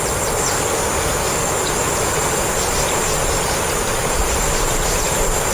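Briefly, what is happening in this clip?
Steady high-pitched insect drone over a faint, even rush of flowing river water.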